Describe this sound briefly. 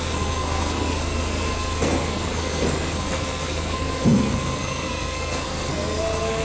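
Doosan forklift engine running as the forklift moves inside a steel shipping container.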